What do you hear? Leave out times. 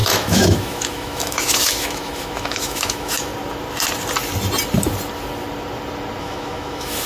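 Hands peeling and handling a white prefilter sheet on a mesh air-intake frame: scattered rustling, scraping and small clicks.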